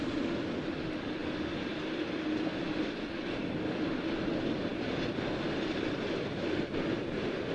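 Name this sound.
jet engine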